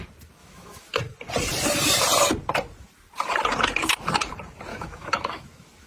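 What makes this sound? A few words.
handling noise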